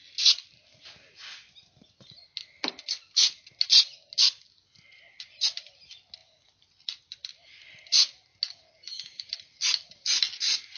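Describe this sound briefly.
Aerosol can of clear gloss varnish sprayed in many short hissing bursts, on and off, onto model railway ballast and track.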